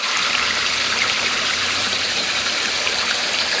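Koi pond water splashing and trickling steadily, stirred by the circulation pumps, with a faint low hum beneath.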